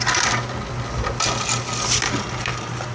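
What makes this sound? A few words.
LEGO pieces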